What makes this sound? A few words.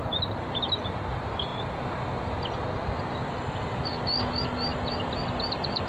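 bird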